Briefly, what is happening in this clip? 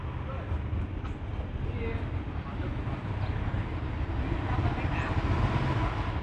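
City outdoor ambience: a steady low rumble of distant traffic that swells and eases, with indistinct voices now and then.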